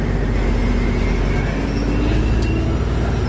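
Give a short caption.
The Cummins ISB diesel of a 2007 Orion VII hybrid bus (BAE Systems HybriDrive) running loud and steady, heard from inside the cabin.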